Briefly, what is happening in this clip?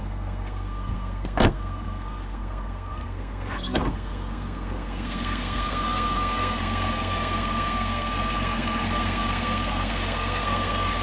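1994 BMW 530i's M60B30 V8, heard from inside the cabin at highway cruising speed. After a cut the engine idles steadily, with several sharp clicks and knocks.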